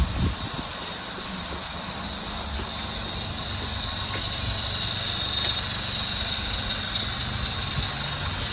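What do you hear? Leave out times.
Kia Stonic 1.0 T-GDI's three-cylinder turbo petrol engine idling quietly and steadily.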